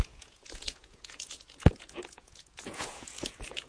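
Rustling and crinkling of cloth rubbing against the handheld camera's microphone, with scattered clicks and one sharp knock a little under two seconds in.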